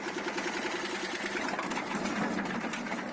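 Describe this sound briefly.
Swaraj 717 mini tractor's single-cylinder diesel engine running with a fast, even chug.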